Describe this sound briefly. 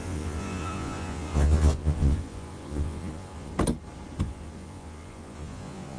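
Steady rumbling hiss of airport ramp noise, broken by several knocks and thumps.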